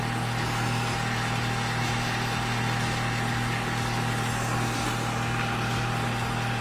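Steady low hum and constant hiss of a workshop ventilation fan running together with a Smith Little Torch's rosebud flame melting silver in a crucible.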